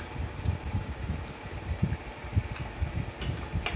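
Metal forks clicking against plates a handful of times, the sharpest clicks near the end, over a low uneven rumble.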